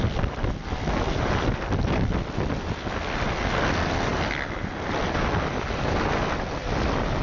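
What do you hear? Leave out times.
Storm wind buffeting the microphone over the distant drone of many dirt bike engines racing on the sand.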